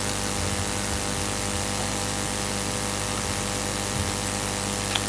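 Steady low electrical mains hum with a faint hiss, from the sound-recording chain.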